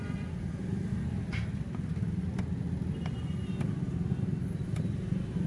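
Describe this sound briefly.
Steady low rumble of motor traffic with voices in the background, and a few sharp knocks of a cleaver chopping fish on a wooden stump block.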